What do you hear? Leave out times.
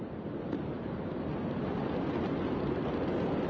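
Steady rushing noise of wind buffeting a phone's microphone, slowly growing louder.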